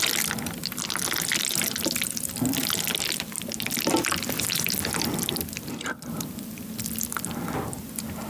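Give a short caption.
Close-miked eating sounds: wet clicks and smacks of chopsticks working saucy spaghetti in spicy cream tteokbokki sauce.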